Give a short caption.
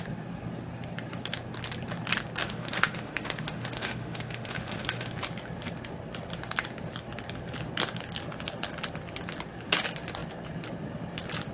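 Crinkling of a metallized anti-static bag being handled and opened, in many irregular crackles.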